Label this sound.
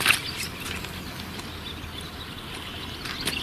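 songbird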